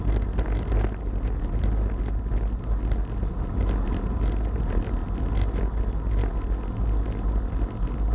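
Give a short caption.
Steady wind rushing over a bike-mounted action camera's microphone and tyre rumble from a road bike riding in a group at about 40 km/h, with frequent small clicks and knocks from road vibration.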